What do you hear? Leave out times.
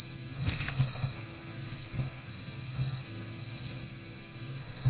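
Yamaha 300 four-stroke outboards running steadily at cruising speed, a constant low drone, as the boat pounds through rough seas, with a few sharp knocks of the hull hitting waves.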